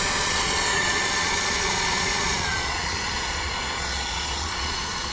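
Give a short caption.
Cordless electric leaf blower running with a high motor whine and rushing air. Its pitch dips briefly and recovers several times.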